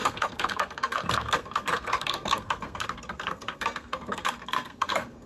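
Ice-filled pitcher of horchata being stirred, ice cubes knocking against the pitcher in a rapid, uneven run of clicks and clinks.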